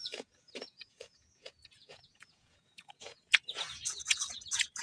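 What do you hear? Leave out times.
Close-up chewing of crisp unripe mango slices.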